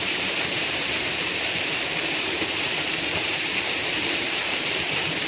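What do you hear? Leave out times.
Shallow stream rushing over rocks: a steady hiss of flowing water.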